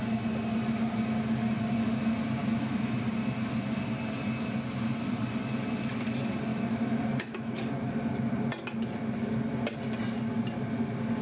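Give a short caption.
A steady kitchen machine hum runs throughout.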